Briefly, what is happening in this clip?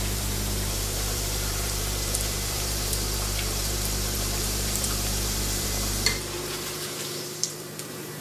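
Breaded chicken nuggets sizzling in hot olive oil, a steady sizzle with occasional small crackles.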